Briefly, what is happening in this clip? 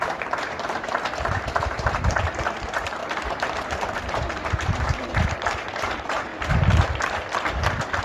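Many people clapping together from the surrounding apartment blocks, a dense, steady applause.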